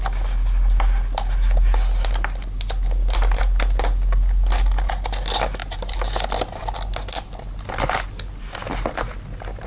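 Wrapping paper crinkling and rustling in quick irregular crackles as it is folded and creased around a gift box by hand. A low steady rumble sits underneath for the first three-quarters or so, then fades.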